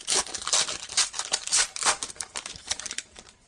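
The wrapper of a basketball trading-card pack being torn open and crinkled by gloved hands: a quick run of crackles that stops about three seconds in.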